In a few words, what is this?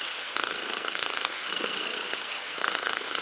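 cat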